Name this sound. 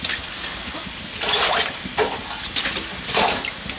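water splashing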